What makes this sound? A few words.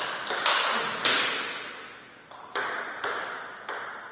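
table tennis ball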